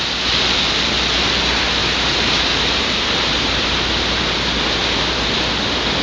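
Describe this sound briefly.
Steady rushing of a mountain river running over rocks.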